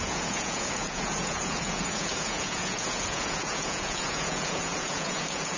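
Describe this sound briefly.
Heavy rain falling steadily on a wet road and puddles, a constant hiss.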